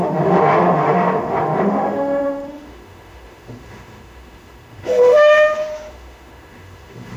Sound effects > Objects / House appliances
Rusty locker door squeal / creak
Opening slowly a locker with rusty hinges. Recorded with Redmi 9 NFC. Good for games and movies